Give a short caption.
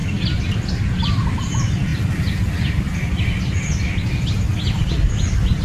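Wild birds calling.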